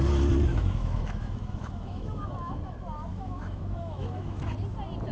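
Engine of a Honda CBR900RR sport motorcycle passing close, loudest in the first second and then fading away.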